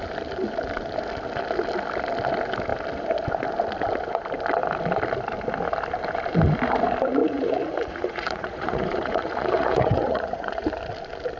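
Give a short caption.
Underwater sound picked up through the camera's housing: water gurgling over a steady hum, with scattered clicks and knocks.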